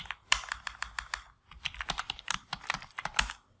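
Computer keyboard typing: quick, irregular keystroke clicks as a password is entered at a login prompt, with a short pause about a third of the way in, then the first letters of a command.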